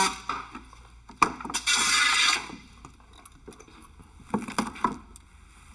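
Cordless drill driving screws through aluminum heat-transfer plates into the underside of the subfloor, in short bursts with clicks between them; the longest run comes about one and a half seconds in.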